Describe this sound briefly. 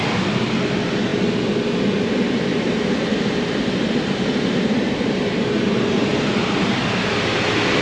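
A car running steadily, an even rush of engine and road noise with a low hum.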